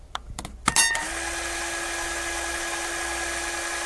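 A few faint clicks, then one sharp loud click about a second in, followed by a steady hiss with a faint low hum tone.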